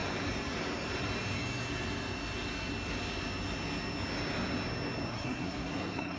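Steady drone of running machine-shop machinery, with a thin, constant high-pitched whine over it.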